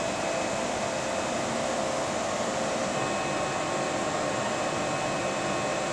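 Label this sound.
ventilation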